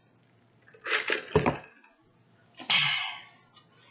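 A person drinking through a straw from a plastic cup: two short noisy bursts, about a second and about three seconds in, the first ending with a low knock.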